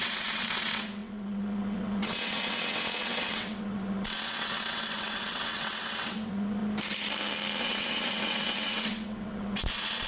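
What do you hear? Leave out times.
MIG welder tack-welding steel mount plates.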